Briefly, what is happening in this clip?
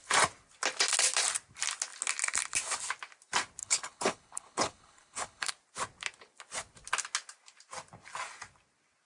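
White slime being squeezed, stretched and pressed by hand, giving dense runs of small crackles and pops.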